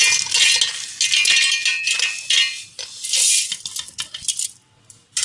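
Cashews, almonds and salted dal sliding off a ceramic plate into a steel mixer-grinder jar, rattling against the steel in several clattering bursts, with a short pause near the end.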